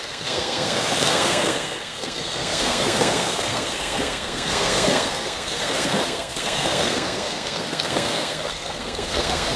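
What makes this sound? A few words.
lake waves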